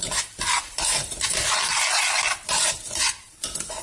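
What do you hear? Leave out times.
Dalia (broken wheat) roasting in ghee in a pressure cooker, stirred and scraped against the pot in quick strokes that clink and rasp.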